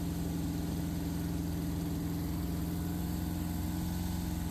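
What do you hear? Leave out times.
LS V8 engine of a jet boat running under way while towing a tube.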